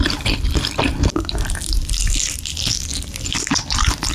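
Close-miked crunching and chewing of sauce-coated fried chicken: irregular crisp crackles and wet chewing sounds.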